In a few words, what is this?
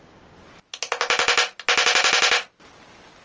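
clicking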